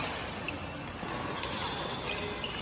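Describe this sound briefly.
Badminton rackets striking a shuttlecock during a rally.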